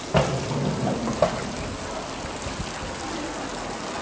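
Outdoor pedestrian-street ambience: a steady hiss with a few sharp clicks or knocks in the first second and a half, and brief low voices of passers-by.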